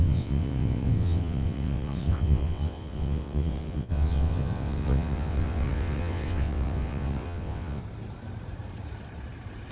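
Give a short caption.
Street traffic: the engines and tyres of cars passing and idling close by on a city street.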